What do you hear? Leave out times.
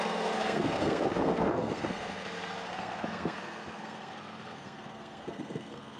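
Kamov Ka-26 helicopter with its twin radial piston engines and coaxial rotors running at takeoff power, with a steady whine over the rotor and engine noise as it lifts off and climbs away.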